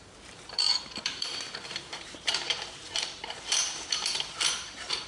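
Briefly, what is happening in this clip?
Ratchet wrench clicking in quick runs as bolts are undone on an engine's drive-belt tensioner, with sharp metal clinks of tools and parts in between.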